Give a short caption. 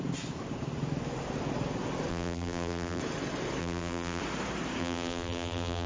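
Mercedes-Benz OH 1626 coach, its diesel engine running as it pulls past close by and drives away amid road traffic.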